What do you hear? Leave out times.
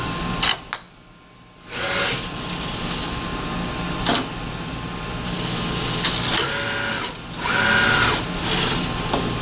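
Six-axis robot arm's servo motors whirring in short stretches as the arm moves, over a steady electrical hum with a thin high whine.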